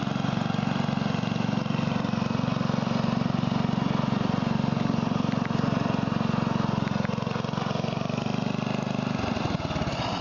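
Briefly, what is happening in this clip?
Riding lawn tractor's engine running steadily as it is driven.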